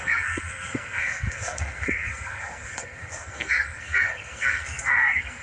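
Crows cawing: a string of short, harsh calls, more frequent in the second half, with a few soft knocks between them.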